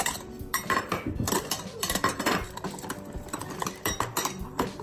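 Cat food bowls clinking and clattering at feeding time, with rapid, irregular knocks and chinks.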